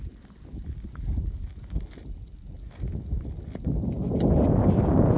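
Wind buffeting a phone's microphone, an uneven low rumble with scattered small knocks and rustles. A louder rush of noise builds over the last second and a half.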